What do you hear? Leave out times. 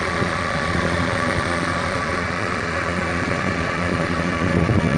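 Steady drone of a ship's engines and machinery while underway, with a few held tones. Irregular gusts of wind buffet the microphone.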